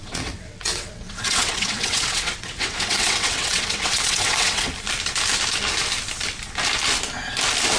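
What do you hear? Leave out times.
Clear plastic bag crinkling and rustling as a tripod is slid out of it, with scattered light clicks.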